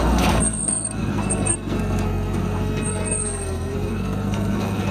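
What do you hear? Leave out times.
Diesel engine of a Komatsu D31PX crawler bulldozer running under working load, its note shifting up and down as it pushes fill. The sound breaks off abruptly a few times.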